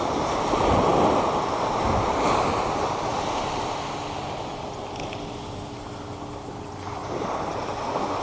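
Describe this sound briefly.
Ocean surf on a sandy beach: small waves breaking and washing up the shore.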